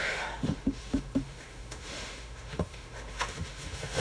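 A short rustle, then a scattering of light knocks and taps as a person moves about and handles things in a small room.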